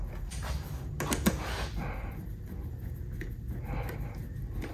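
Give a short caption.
Ratchet wrench clicking in quick, even runs as oil pan bolts are run down on an engine, with scattered clinks of bolts and metal parts.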